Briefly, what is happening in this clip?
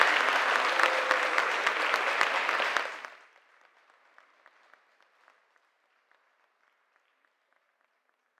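Audience applauding.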